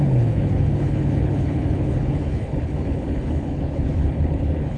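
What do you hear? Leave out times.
A 1965 Pontiac LeMans engine heard from inside the car while driving.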